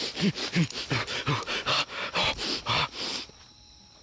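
Dogs barking fast and over and over, about three barks a second, stopping suddenly about three and a half seconds in.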